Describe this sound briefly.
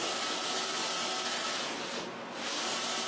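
StormJet wide-format solvent inkjet printer printing.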